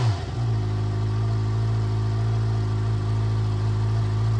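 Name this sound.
motorcycle engine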